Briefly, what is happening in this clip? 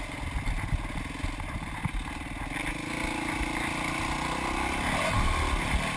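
Dirt bike engine running hard on a rough trail, its pitch rising and falling as the throttle opens and closes, with frequent knocks and rattles from the bike over the ground.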